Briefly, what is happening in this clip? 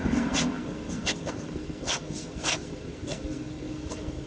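Flex-nib fountain pen (FPR Himalaya V2, ultra-flex nib) scratching and tapping on sketchbook paper in short, irregular strokes, over a faint steady hum.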